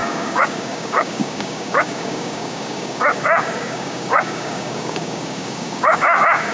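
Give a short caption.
Coyote calling.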